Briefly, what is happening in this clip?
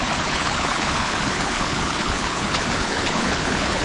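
Shallow creek water rushing over a smooth rock slab, a steady, loud rushing.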